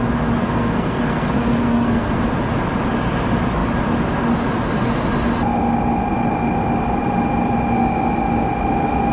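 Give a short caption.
Shinkansen bullet trains pulling into a station platform: a steady rush and rumble of the train rolling in.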